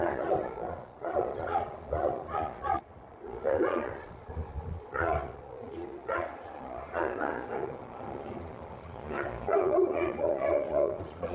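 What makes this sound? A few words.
dog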